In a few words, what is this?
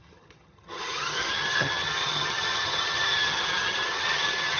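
drill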